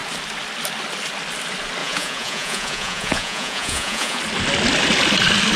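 Small mountain stream trickling through an icy gully, growing louder near the end, with one sharp knock about three seconds in.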